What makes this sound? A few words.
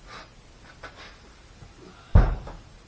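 hydraulic cylinder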